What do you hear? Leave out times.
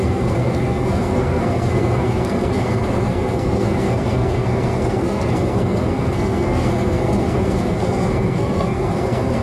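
ČD class 854 diesel railcar running steadily along the line, heard from its driver's cab: the engine's even drone mixed with the rumble of wheels on rail, with a thin steady high whine over it.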